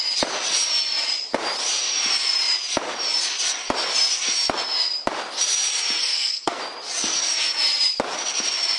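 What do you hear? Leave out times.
Brothers Pyrotechnics 48 Droning Diamonds barrage cake firing shot after shot, with sharp launch thumps and cracks.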